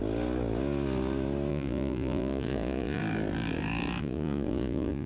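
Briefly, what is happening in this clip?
Sport ATV's single-cylinder four-stroke engine under hard riding in sand, the revs rising and falling again and again as the throttle is opened and closed, heard from the rider's seat.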